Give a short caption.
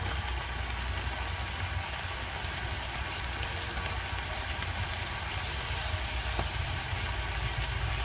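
Bacon-wrapped bread rolls sizzling in melted butter in a frying pan, the sizzle growing slowly louder, with a few sharp clicks.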